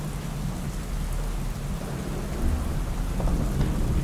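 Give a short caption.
Heavy rain falling while riding, a steady hiss over a continuous low rumble from wind buffeting the moving microphone.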